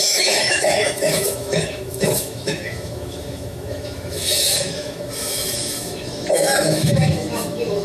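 A woman coughing from inhaling smoke, in a loud burst at the start and again about six and a half seconds in, with quieter breathing between.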